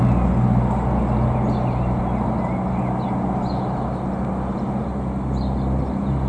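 Distant low rumble of a high-flying four-engine Boeing 747 freighter, steady and easing slightly, with a few faint high chirps that sound like small birds.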